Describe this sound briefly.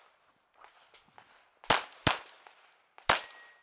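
Glock 17 9mm pistol firing a competition stage.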